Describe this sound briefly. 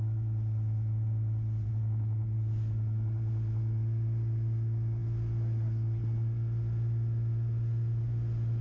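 40 hp Mariner outboard motor running steadily under way.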